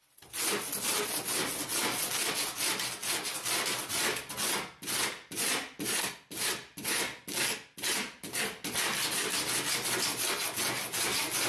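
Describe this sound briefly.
A toothed hand tool is rasped back and forth across the cut end of rigid foam insulation board, shaving the stern of a foam kayak flat.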